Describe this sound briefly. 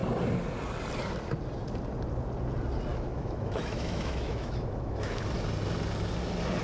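Electric motors of Traxxas TRX-4 Sport RC crawlers whining on and off.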